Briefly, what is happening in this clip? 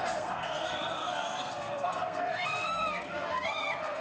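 A crowd of many voices shouting over one another in a melee, with scattered clattering knocks of a scuffle.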